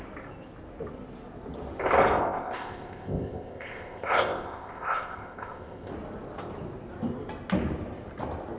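A few scattered thuds and rustles over the background hum of a large hall; no balls are struck.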